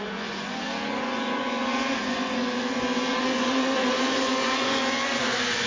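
Snowmobile engine held at full throttle, its pitch and loudness rising over the first couple of seconds and then holding high and steady.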